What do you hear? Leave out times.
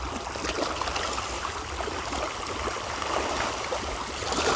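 Many fish splashing and churning at the surface of a pond as they crowd in to take floating feed: a continuous crackling, watery splashing.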